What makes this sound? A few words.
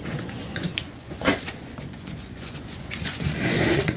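handling noise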